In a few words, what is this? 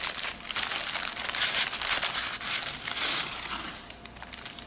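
plastic packaging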